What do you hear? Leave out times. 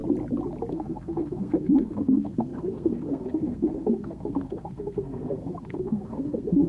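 Muffled underwater water sound.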